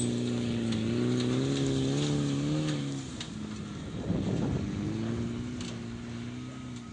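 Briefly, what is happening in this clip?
Mitsubishi L200 pickup's engine working hard under load on a steep dirt climb, the revs rising and wavering up and down as the tyres spin and throw dirt.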